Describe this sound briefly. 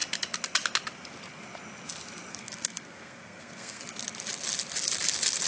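Plastic instant-ramyun seasoning packets crinkling and being torn open.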